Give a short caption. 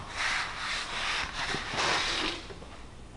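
Cordless drill boring out existing holes in steel to half an inch.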